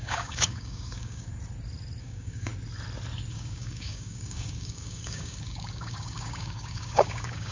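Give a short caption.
Hands sloshing and splashing through shallow muddy water.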